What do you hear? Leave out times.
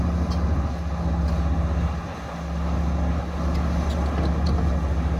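Heavy diesel earth-moving machinery, bulldozers and dump trucks, running with a low steady drone.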